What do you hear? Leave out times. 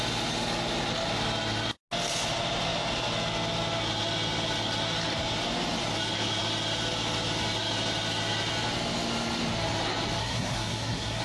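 Atlas 1704 HD tracked excavator's diesel engine running steadily as it works its grab arm, with a few scattered knocks of masonry and rubble.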